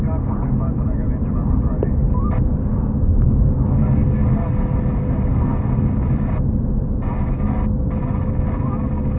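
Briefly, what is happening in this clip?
Steady low engine and tyre rumble inside a moving car's cabin, picked up by a dashcam.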